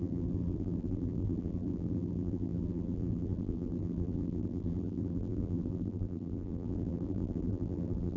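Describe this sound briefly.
Steady cabin drone of a Boeing 737-400 in flight, heard inside the cabin by the wing.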